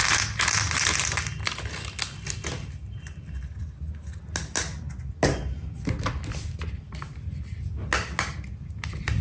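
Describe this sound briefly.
Plastic candy packaging crinkled and torn open by hand.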